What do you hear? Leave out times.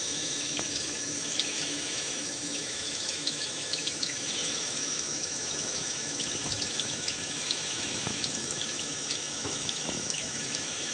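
Bathroom sink faucet running a thin, steady stream of water into the basin.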